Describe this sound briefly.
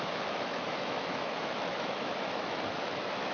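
Fast creek rushing over rocks and small cascades.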